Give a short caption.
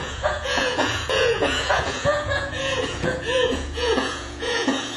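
A man laughing in a long run of short chuckles, each bursting up and falling in pitch, with a low steady hum underneath.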